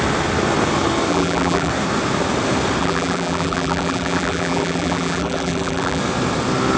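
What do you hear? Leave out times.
Suzuki SV650S V-twin engine running at road speed, largely buried in wind rush on the microphone.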